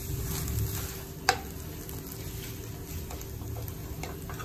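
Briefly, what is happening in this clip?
Wooden spatula stirring and tossing fried rice in a kadai over a steady faint sizzle, with several sharp knocks of the spatula against the pan.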